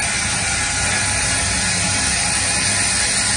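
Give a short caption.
Motorised 0 gauge model railway turntable running steadily as it turns a locomotive, the sound of its geared drive mechanism.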